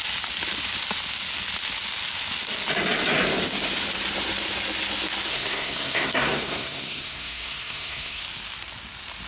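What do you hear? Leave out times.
Onions, carrots, celery and bacon sizzling as they brown in a hot black steel pan over a fire.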